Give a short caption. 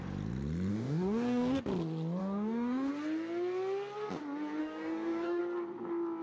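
Supercar engines: a car accelerating hard in a tunnel, its note sweeping up steeply and dropping back between gear changes several times.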